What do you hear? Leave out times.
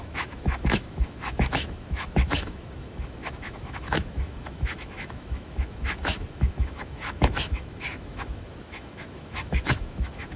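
Pen writing on paper close to the microphone: quick, irregular scratching strokes and small taps as characters are written.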